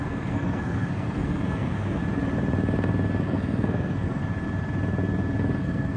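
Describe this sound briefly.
Helicopter heard from inside its cabin.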